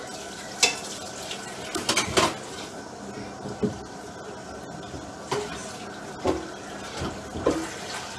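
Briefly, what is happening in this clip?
Pots, pans and cutlery being washed at a kitchen sink with the tap running: irregular clinks and knocks of metal against metal over the sound of running water.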